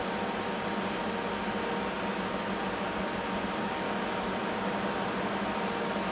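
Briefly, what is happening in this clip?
Steady hum and hiss of a fan-like machine, with a few constant tones and no change.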